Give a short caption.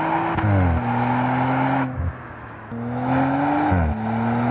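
Audi RS4 Avant's twin-turbo 2.9-litre V6 accelerating hard.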